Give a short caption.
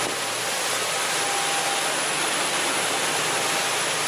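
A sportfishing boat running at speed: a steady rush of wind on the microphone over the drone of its engines and water.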